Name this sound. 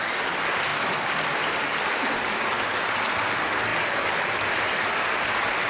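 audience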